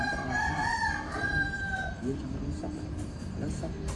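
A rooster crowing once, a single drawn-out call of about two seconds that falls slightly at the end, with faint talk underneath.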